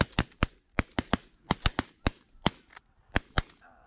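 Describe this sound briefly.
Volley of shotgun fire from several hunters firing together.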